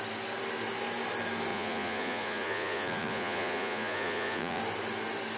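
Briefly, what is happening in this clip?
Shark upright vacuum cleaner running steadily with a high-pitched whine as it is pushed back and forth over a rug.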